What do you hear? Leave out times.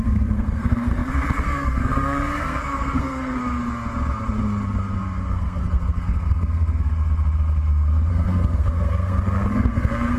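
Racing kart engine heard onboard at high revs, its pitch climbing on the straights and dropping into the corners several times over.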